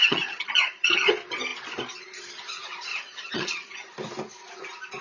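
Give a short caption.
Indistinct voices down a corridor, too faint to make out, over a steady hum. Now and then there are soft knocks and rustles from the phone rubbing against clothing.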